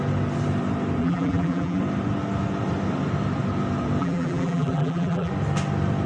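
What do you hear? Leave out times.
Interior running noise of a BTS Skytrain electric train on the move: a steady rumble with a low motor hum that shifts in pitch a couple of times.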